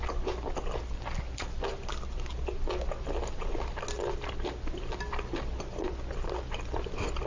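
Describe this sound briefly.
Close-miked chewing of cold abalone mulhoe, a run of small wet crunches and clicks as the abalone and noodles are bitten.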